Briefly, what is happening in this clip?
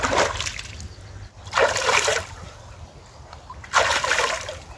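Water splashing and sloshing in irregular bursts as a person wades through a shallow stream and works in it with her hands and feet, with quieter gaps of flowing water between.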